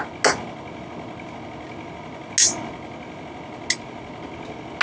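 Pocket lighter struck five times in short sharp clicks while lighting a cigar, the loudest about two and a half seconds in.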